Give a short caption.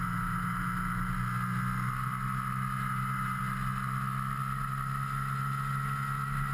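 Road vehicle engine running steadily at cruising speed, with road and wind noise.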